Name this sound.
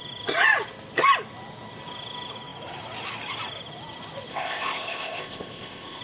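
insects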